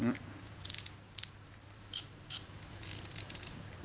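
Ratcheting clicks from a Shimano Nasci 3000 spinning reel's front drag and spool being turned by hand. There is a short run of clicks about a second in, scattered clicks after it, and a longer run of clicking near the end.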